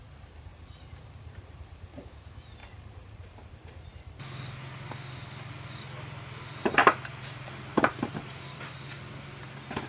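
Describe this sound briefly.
A wooden bench knocking down on a concrete floor several times.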